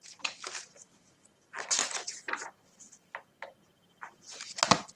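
A paperback picture book's pages being turned and handled: a few soft paper rustles with light taps in between.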